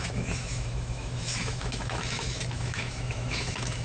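A few faint, separate crunches and clicks of baked cheese puffs being eaten, over a steady low hum.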